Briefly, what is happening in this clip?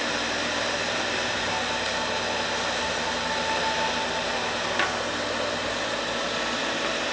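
Handheld electric hot-air dryer blowing steadily over a freshly varnished decoupage shell pendant to dry the varnish coat.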